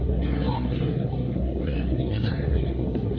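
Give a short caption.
An engine running steadily at a constant speed: a low, even drone that neither rises nor falls.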